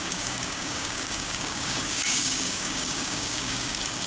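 Cornflour-battered beef pieces sizzling steadily as they shallow-fry in hot oil in a nonstick pan, stirred with a wooden spatula. One sharp click about two seconds in.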